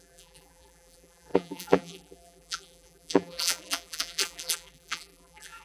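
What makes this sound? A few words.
rooster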